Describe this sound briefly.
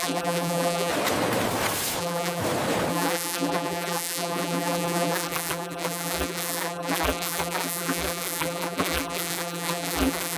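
Automated foil-packaging machinery running.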